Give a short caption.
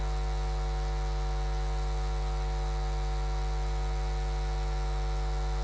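Steady electrical mains hum, strongest at its low base tone, with a buzzy row of higher overtones. It holds unchanged throughout, and no speech comes through over it.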